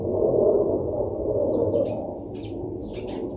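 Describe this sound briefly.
Small birds chirping in short, high, scattered calls throughout.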